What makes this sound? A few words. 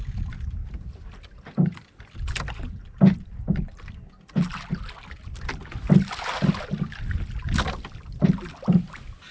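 boat hull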